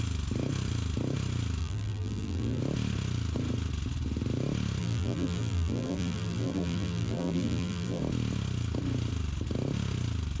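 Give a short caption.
Yamaha WR155R's single-cylinder four-stroke engine running through a Radamel Racing exhaust with its sound valve open (racing mode) and an open air filter. It idles steadily.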